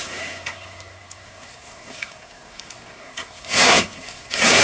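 Cordless drill-driver unscrewing screws from a wooden board, running in two short bursts of about a third of a second each near the end, with the screws grinding out of the wood.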